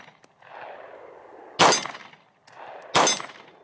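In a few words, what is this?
pistol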